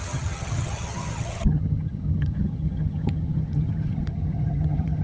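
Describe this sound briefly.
Water showering down onto a phone camera with a steady hiss.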